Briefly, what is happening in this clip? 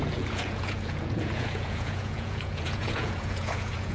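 A watercraft engine idling: a steady low hum, with light water lapping and a few small knocks.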